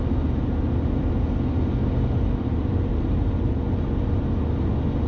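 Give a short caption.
Steady engine drone and tyre noise of a vehicle moving at highway speed, heard from inside the cabin, with a low, even hum.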